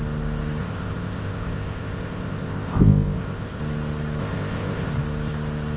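Steady low electrical hum of several held tones, with one brief soft sound about two and a half seconds in.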